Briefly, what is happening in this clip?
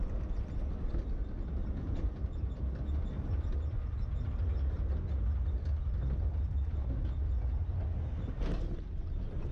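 Reverchon log flume boat floating along the water channel with rushing, splashing water.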